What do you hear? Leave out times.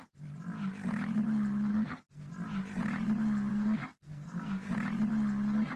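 Animal calls: first a rapid, irregular series of short calls.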